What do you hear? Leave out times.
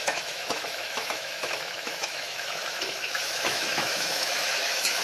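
Hot oil sizzling in an aluminium pressure cooker as grated ginger and garlic, green chillies and chopped green onion are tipped in and stirred, with scrapes and short clinks of a slotted steel spoon against the pot and plate.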